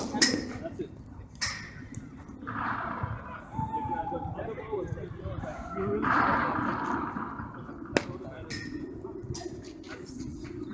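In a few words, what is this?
cricket bat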